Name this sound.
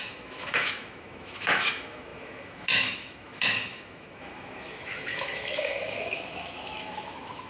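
knife, pouring liquid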